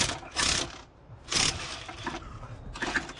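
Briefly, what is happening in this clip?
Metal hand tools clanking and scraping against a van's gearbox and underbody during clutch replacement work: irregular sharp knocks and clinks with scraping between them.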